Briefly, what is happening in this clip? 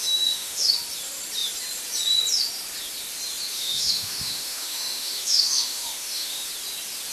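Small birds chirping.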